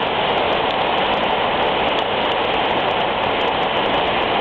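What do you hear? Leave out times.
Heavy rain pouring down in a thunderstorm, driven by wind.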